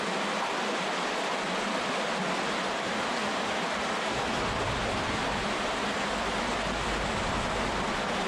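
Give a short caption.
Creek water running past, a steady rush.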